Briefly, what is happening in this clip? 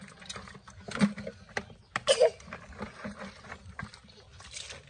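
Water splashing and sloshing as it is thrown by hand and poured from a plastic scoop over a plastic toy dump truck, with irregular small knocks of handling.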